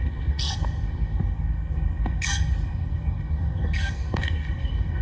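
A thrown baseball smacks into a fielder's glove once, sharply, about four seconds in. Around it, steady wind rumble on the microphone and a few short harsh rasping sounds.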